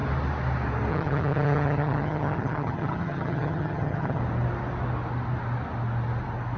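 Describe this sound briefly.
Road traffic on a multi-lane street: cars driving past with a continuous rumble of engines and tyres.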